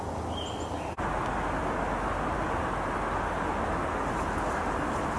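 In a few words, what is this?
ambient noise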